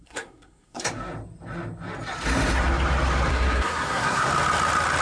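A few clicks, then a tractor engine cranks over and catches about two and a half seconds in, running steadily and loudly with a high whine.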